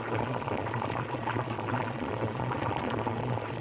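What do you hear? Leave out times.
Water boiling in a pot of eggs, bubbling steadily with a dense crackle of small pops.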